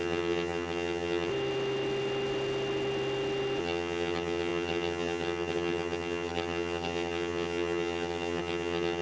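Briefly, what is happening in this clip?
Motor and propeller of a model airplane running at one steady speed in cruising flight, picked up very close by a camera on board: a loud, unchanging drone with several higher overtones.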